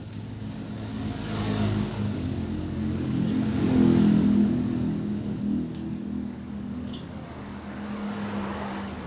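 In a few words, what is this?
vehicle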